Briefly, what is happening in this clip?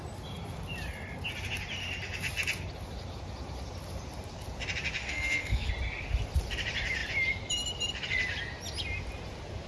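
Songbirds singing: a series of short trilling phrases, one after another.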